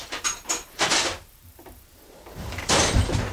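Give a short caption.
Tools being handled while a screwdriver is fetched: a few light clicks and knocks.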